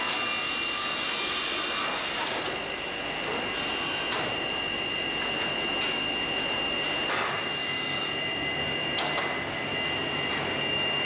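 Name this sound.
woodworking machine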